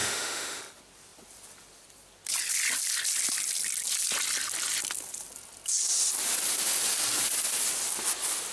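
Electric pressure washer humming steadily, stopping about half a second in; then water jetting and splashing from its hose line in two loud hissing spells, each cutting off abruptly.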